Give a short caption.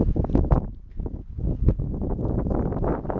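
Wind buffeting and handling noise on a handheld camera's microphone: an uneven low rumble with irregular knocks and rustles.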